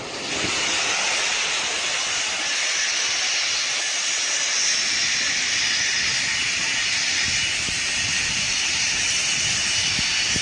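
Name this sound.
grain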